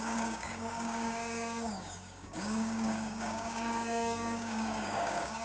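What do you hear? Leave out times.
Immersion blender running in a stainless steel container, emulsifying soy milk into a thick carob-flour ganache.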